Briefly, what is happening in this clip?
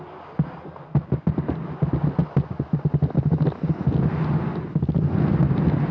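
Salomon skis sliding and scraping over packed snow, with wind buffeting the camera microphone.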